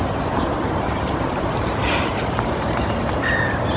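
A horse's hooves stepping on soft paddock dirt as it walks up to the fence, a few light strikes over a steady low rumble.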